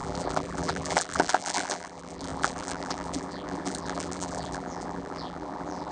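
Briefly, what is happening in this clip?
Car side window shattering under the glass-breaker tip of a Victorinox Rescue Tool.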